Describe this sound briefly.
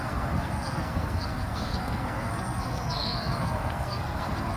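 Wild birds chirping, short high calls repeated again and again, over a steady low background rumble.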